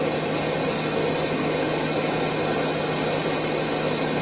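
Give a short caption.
Steady whirring noise of a running fan or similar small motor.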